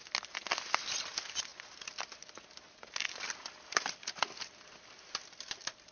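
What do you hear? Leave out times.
Dry pinyon pine twigs and needles crackling and rustling as a person climbs in among the branches.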